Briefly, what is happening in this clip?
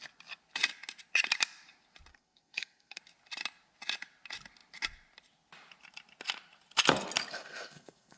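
A screwdriver and pliers prying and scraping at the rusty sheet-metal head of an old flashlight: a run of small metal clicks and scrapes, with two longer, louder scrapes late on.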